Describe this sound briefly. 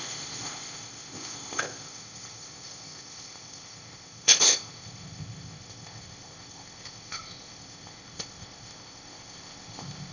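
Potatoes and fenugreek leaves frying in oil in a stainless steel pot, a steady sizzle.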